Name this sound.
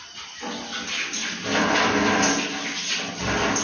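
water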